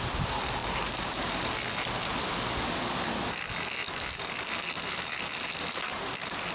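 A drill boring a hole through a thin plywood part, running steadily, with a sharp knock just after the start and another about five and a half seconds in.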